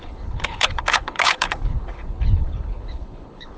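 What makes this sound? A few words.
rifle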